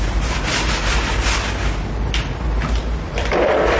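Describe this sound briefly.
Sponge scrubbing a wooden parquet floor by hand in quick back-and-forth strokes.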